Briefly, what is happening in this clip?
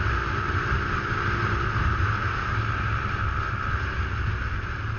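Small motorcycle's engine running at a steady cruising speed, a constant hum with a higher whine, under heavy wind rumble on a helmet-mounted microphone.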